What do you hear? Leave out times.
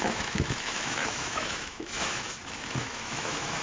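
Cardboard shipping box being cut open and its flaps pulled back, with scattered scrapes and knocks.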